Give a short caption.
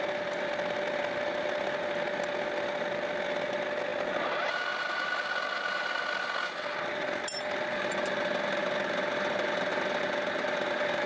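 Metal lathe running steadily with a constant whining hum.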